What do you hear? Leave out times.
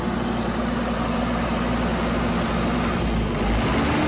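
Kubota M125X tractor's diesel engine idling steadily.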